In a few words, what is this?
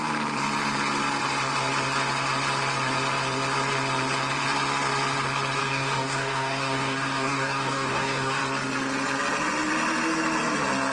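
car engine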